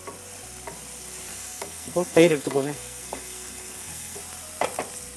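Sliced onions, tomatoes and green chillies frying in oil in an aluminium pressure cooker, a steady sizzle, while a wooden spatula stirs them with a few light scrapes and taps.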